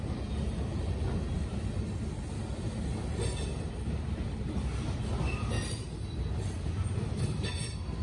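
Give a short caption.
Freight cars of a mixed manifest train rolling past close by: a steady heavy rumble of steel wheels on the rails, with brief higher-pitched wheel squeals or screeches several times.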